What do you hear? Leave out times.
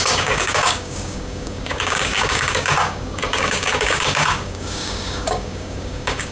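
Typing on a computer keyboard: three quick bursts of keystrokes with short pauses between them.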